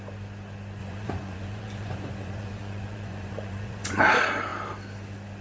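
A man drinking beer from a glass, with faint gulps over a steady low hum. About three and a half seconds in comes a sudden loud breathy burst from him that fades within a second.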